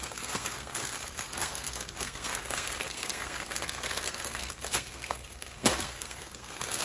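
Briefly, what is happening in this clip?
Paper or plastic packaging wrap crinkling and crumpling as hands pick and pull at it, trying to tear a hole in it.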